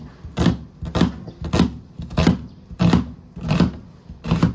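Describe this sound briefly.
Chef's knife slicing a red onion on a plastic cutting board.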